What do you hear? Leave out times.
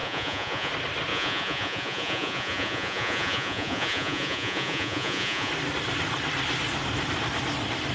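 K class 2-8-0 steam locomotive K160 hauling its carriages towards the listener.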